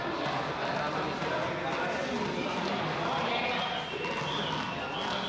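Indistinct chatter of several voices echoing in a sports hall, with a few light knocks of juggling balls being caught or dropped.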